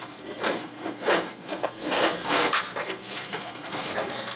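Microwave/convection oven being pushed up into its wooden cabinet opening, its case scraping and rubbing against the wood in irregular bursts, loudest from about one to three seconds in.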